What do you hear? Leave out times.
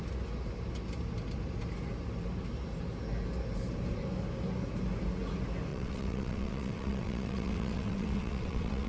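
Cabin noise of a Boeing 717 taxiing: a steady low rumble from its rear-mounted Rolls-Royce BR715 turbofan engines.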